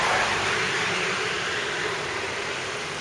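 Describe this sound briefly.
Street traffic: a road vehicle passing close by.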